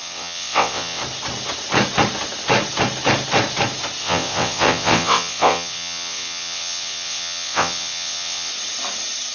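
Kitchen knife chopping young carrot greens on a cutting board: a quick run of sharp taps for about five seconds and one more tap near the end. Under it, a steady hiss from carrots sizzling in butter in a pot as they glaze.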